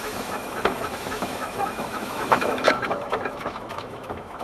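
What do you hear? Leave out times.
12¼-inch-gauge steam locomotive built by the Exmoor Steam Railway hissing steam as it moves slowly off, with scattered clicks and knocks over the hiss.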